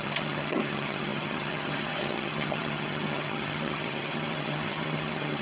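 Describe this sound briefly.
Iwata airbrush hissing as it dusts paint onto a lure in short passes, the spray starting and stopping several times, over a steady background whir.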